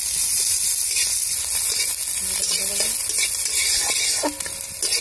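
Chopped onion, garlic, dried red chillies and nigella seeds sizzling in mustard oil in an aluminium kadai, with a metal spatula scraping and stirring across the pan. The tempering is being fried until it turns lightly red.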